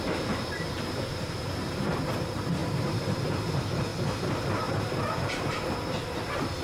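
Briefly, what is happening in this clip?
Tobu 800-series electric train car MoHa 804-2 running along the line: a steady rumble with the clickety-clack of wheels over rail joints.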